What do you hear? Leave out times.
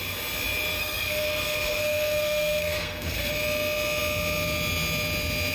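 The electric motor of a trailer's hydraulic dump pump runs steadily with a whine while raising the dump box.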